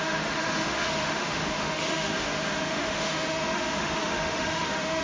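CNC turning centre's spindle running steadily at about 1000 rpm, the chuck and workpiece spinning free before the boring tool touches, giving a steady whine of several pitches over a low hum.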